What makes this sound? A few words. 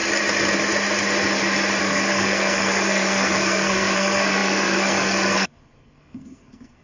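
blender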